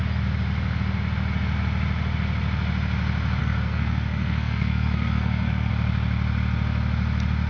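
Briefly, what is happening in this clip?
Ford tractor engine running steadily as it pulls a two-row precision seed drill while sowing maize.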